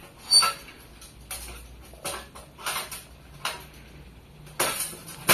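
Metal panels and pins of a folding camp stove clicking and clinking as its walls are unfolded and the pin holes lined up. A string of irregular light clicks and knocks, the sharpest about half a second in.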